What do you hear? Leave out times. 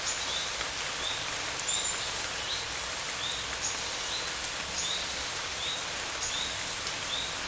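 Steady rain falling, an even hiss of drops.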